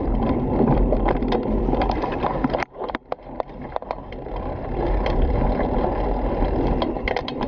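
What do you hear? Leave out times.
Mountain bike riding over a rough dirt trail: a continuous rumble of tyres on dirt and rocks, with the bike and its handlebar-mounted camera rattling and knocking over the bumps. The noise drops briefly a few times.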